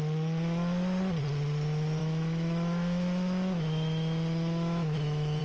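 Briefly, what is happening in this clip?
Onboard engine of a Wolf sports-prototype race car under hard acceleration.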